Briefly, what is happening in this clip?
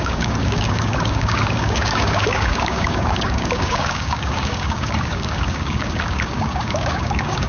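River water running over a shallow riffle close by, a steady rushing and babbling with many small splashes and one sharper splash later on.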